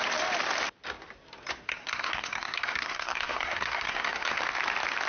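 A large audience applauding. The applause drops away for about a second near the start, then comes back as dense clapping.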